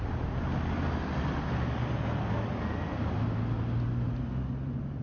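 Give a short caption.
Road traffic.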